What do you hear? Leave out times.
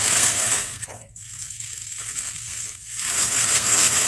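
Thin disposable plastic glove crinkling and rustling in several long stretches as it is pulled onto a hand, followed later by a single sharp click and some fainter rustling.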